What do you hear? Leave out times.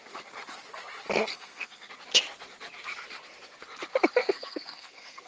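Two Beaucerons panting hard as they play-wrestle, with a few short, louder sounds over the panting.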